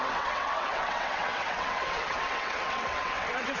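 Studio audience applauding, loud and steady, with a man's voice starting up near the end.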